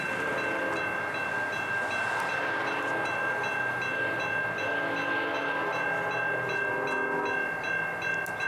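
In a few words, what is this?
train horn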